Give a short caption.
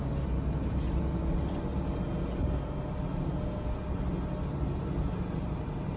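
Inside a moving 2004 Mercedes-Benz O500LE bus: steady engine and road rumble.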